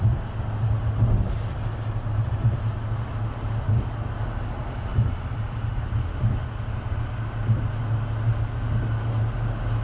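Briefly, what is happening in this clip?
Dodge Scat Pack's 392 Hemi V8 cruising in eighth gear, a steady low engine drone mixed with road noise, heard inside the cabin.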